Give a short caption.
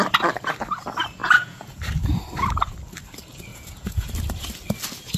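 Strutting tom turkey spitting and drumming.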